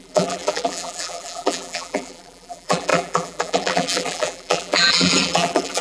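Metal spoons clinking and scraping against a stainless steel mixing bowl as salt is measured in and stirred into the batter. Scattered light clicks and scrapes at first, then louder scraping from about four and a half seconds in and a sharp knock near the end.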